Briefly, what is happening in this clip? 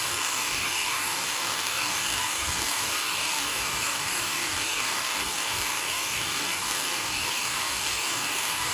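Vertical band sawmill running steadily, a constant hissing whir from the blade and machinery while the log has not yet reached the blade.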